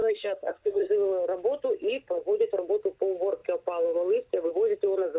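Speech only: a woman talking over a telephone line, her voice thin and cut off in the highs.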